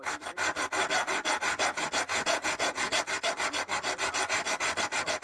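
A small tempered-steel tool being sanded by hand with quick, even back-and-forth strokes, several a second, giving a steady rasping scrape. It starts about a quarter of half a second in.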